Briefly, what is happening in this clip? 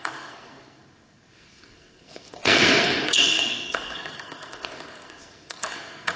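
Table tennis ball clicking off the table and the rubber bats.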